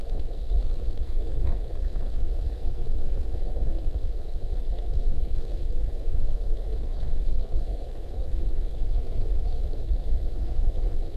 river underwater not so far from a dam